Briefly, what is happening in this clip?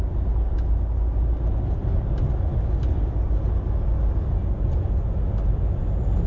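Semi truck on the road.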